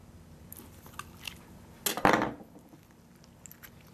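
Carving and digging into a homemade Knox gelatin ballistics block to get the bullet out: scattered small clicks and squishy crunches, with one louder rasp about two seconds in.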